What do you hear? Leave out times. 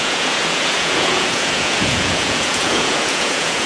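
Steady rush of spring water running through the cave, an even hiss.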